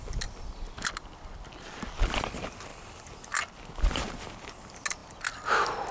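Sharp clicks and crackles at irregular intervals, with a few dull thumps: an angler's footsteps and movement on dry, leaf-strewn ground while he casts and reels a spinning rod.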